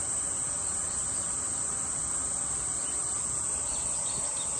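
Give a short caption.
Steady, high-pitched insect drone that runs unbroken and never changes in level.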